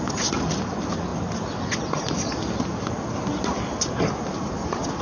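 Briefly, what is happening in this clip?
Tennis balls struck by rackets and bouncing on a hard court during a baseline rally, a series of sharp pops and taps with shoe steps.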